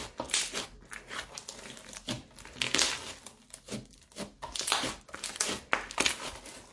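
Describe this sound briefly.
Hands kneading, squeezing and stretching a thick crunchy slime packed with small beads: irregular crackling, crunching and squishing in short bursts with each squeeze and pull.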